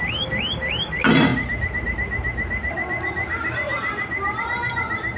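A fast, even train of high chirps keeps going throughout, first as rising chirps about three a second and then as quicker ones about eight a second. A single sharp thud about a second in is the loudest sound.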